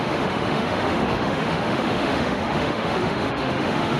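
Tsunami floodwater surging across land: a loud, steady rush of churning water that does not let up.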